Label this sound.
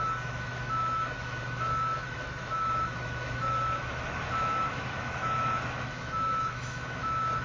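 reversing alarm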